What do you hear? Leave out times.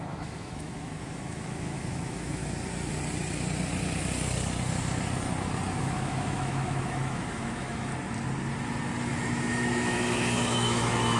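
Motor-vehicle engine noise, like passing traffic.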